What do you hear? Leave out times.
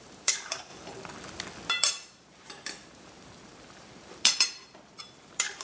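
Metal spatula scraping and knocking against a steel kadai as chicken, tomatoes and spice masala are stirred, over a steady low sizzle of frying.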